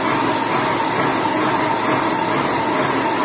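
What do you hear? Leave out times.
Airless sprayer running steadily while spraying putty onto a wall: a constant mechanical hum with a hiss from the spray.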